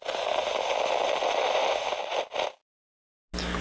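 Crackling, static-like noise for about two seconds, then a brief burst.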